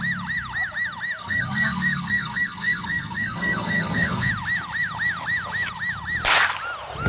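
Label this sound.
siren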